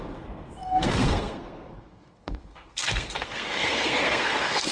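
A heavy thud about a second in that dies away slowly, then two short clicks and about two seconds of rushing hiss that stops suddenly near the end.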